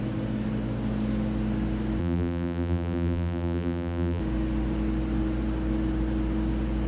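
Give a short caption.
Steady mechanical hum.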